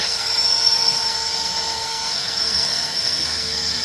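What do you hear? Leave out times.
Sharp, irregular clicks of hand tools cutting on a bonsai's wooden trunk while it is trimmed to shape, over a steady high whine.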